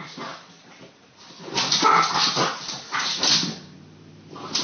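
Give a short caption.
Small dogs barking and whining in bursts.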